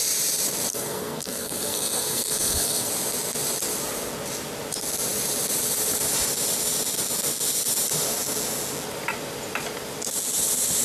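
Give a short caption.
Bare rebuildable-atomizer coil dry-fired on a mechanical mod, hissing and sizzling with scattered small crackles as it heats to a red glow and burns off residue.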